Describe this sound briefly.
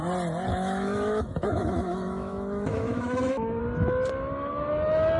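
Koenigsegg Jesko's twin-turbo V8 accelerating hard through the gears.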